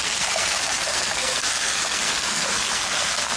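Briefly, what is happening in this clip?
Pump-fed water running down a stone garden-pond cascade, a steady splashing trickle over the rocks.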